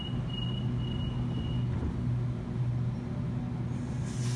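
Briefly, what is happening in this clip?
Sydney Trains Waratah double-deck electric train at the platform and pulling away.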